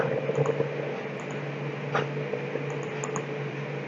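A few faint computer mouse clicks, the plainest three about two seconds apart, over a low steady hum.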